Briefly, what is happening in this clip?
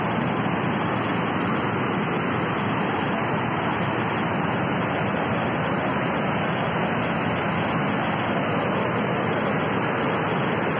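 The Yamuna River in flood after heavy rain: a loud, steady rush of fast floodwater pouring through a rocky gorge.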